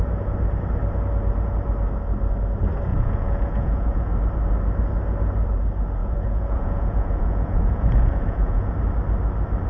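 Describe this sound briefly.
Steady engine and road noise heard inside a truck cab while cruising at highway speed, with a faint steady whine riding above the rumble.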